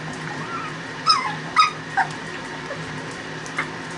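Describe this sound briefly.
Young Shar Pei puppies whimpering and yipping in a few short, high cries.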